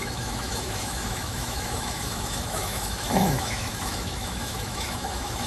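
A young baby makes one short coo that slides down in pitch, about three and a half seconds in, over a steady hiss.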